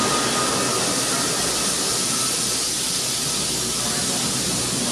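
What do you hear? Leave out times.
Class 88 locomotive hauling an intermodal container freight train past at close range: a steady, unbroken rush and rumble of wheels on the rails.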